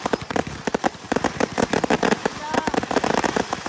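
Fireworks display going off in a dense, rapid run of pops and bangs, many a second, from several shells and crackling effects bursting together.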